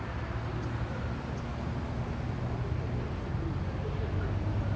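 Diesel freight locomotive approaching, a steady low engine rumble.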